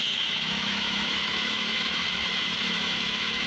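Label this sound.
go-kart engine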